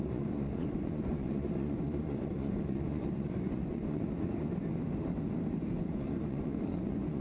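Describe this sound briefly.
Steady cabin noise of a Boeing 737-300 climbing out after takeoff: the CFM56-3 turbofans and the rush of air past the fuselage, heard from inside the passenger cabin as an even, low rumble that does not change.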